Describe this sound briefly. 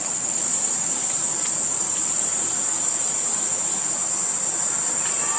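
Steady, high-pitched insect chorus, a continuous shrill drone that holds one pitch throughout.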